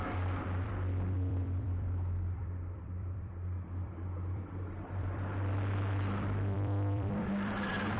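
A Class 180 diesel multiple unit passes close by along the platform, with its underfloor diesel engines running with a steady low hum under the rumble of the wheels. The noise swells as each carriage goes by and is loudest near the end as the last carriage passes, then starts to fall away.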